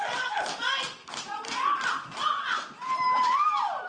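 A group of performers in a Samoan seated group dance, clapping and slapping in rhythm about three times a second while chanting and shouting calls. Near the end comes one long held shout that rises and then falls.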